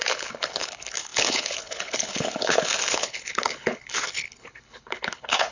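Clear plastic shrink-wrap being torn and crinkled off a trading-card box: an irregular crackling rustle that dies away about four seconds in, followed by a few faint clicks.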